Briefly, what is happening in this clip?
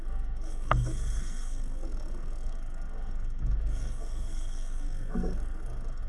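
Handling sounds from an angler working a jigging rod and reel aboard a small boat.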